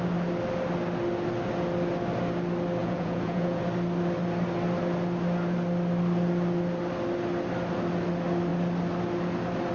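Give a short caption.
Commuter trains standing at an enclosed station platform, heard as a steady engine hum with several even tones.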